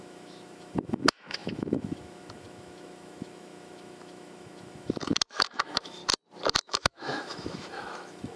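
Sharp rifle shots: one report about a second in, then a quicker cluster of cracks and clatter from about five to seven seconds in. Each shot is loud enough to make the sound cut out for an instant.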